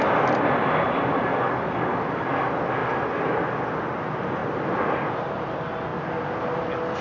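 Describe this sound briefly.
Boeing 737-900 jet airliner taking off and climbing out, its twin CFM56 turbofan engines at takeoff power giving a loud, steady roar.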